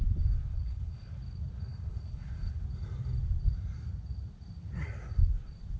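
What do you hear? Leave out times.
Crickets trilling steadily at a high pitch over a low, gusty rumble of wind on the microphone.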